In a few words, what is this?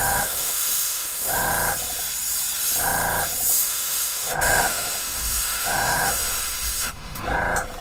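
airbrush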